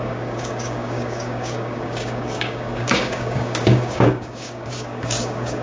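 Heavy Gingher shears snipping through fabric with scattered short clicks, and two louder sharp knocks a little past the middle as the plastic embroidery hoop is shifted on the table, over a steady low hum.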